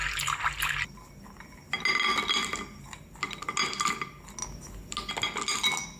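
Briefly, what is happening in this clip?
Almonds being washed by hand in a small bowl of water in a stainless-steel sink: water running and splashing, with the nuts rattling against each other and the bowl.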